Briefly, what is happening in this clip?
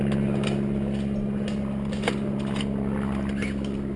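Steady low mechanical hum with several fixed pitches, overlaid by scattered light snaps and rustles.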